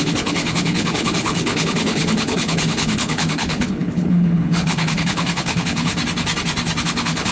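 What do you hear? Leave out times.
A bare hacksaw blade, held in the hand, sawing back and forth through white PPR plastic water pipe in quick, steady strokes, with four brief pauses.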